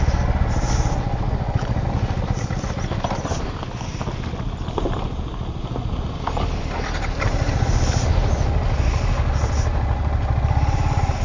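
Yamaha MT-15's single-cylinder engine running at low speed over a broken, stony road. It eases off for a few seconds near the middle, where a couple of sharp knocks from the rough surface come through.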